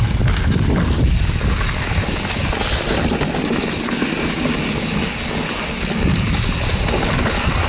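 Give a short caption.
Trek Fuel EX 8 mountain bike ridden along a trail: wind buffeting the microphone and the tyres rolling over the ground, with short knocks and rattles from bumps now and then.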